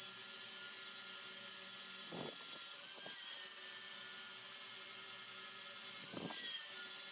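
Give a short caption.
Handheld angle grinder grinding the steel jaw of a pipe wrench, throwing sparks. Its motor whine dips and recovers again and again as the disc is pressed against the metal, over a steady high hiss.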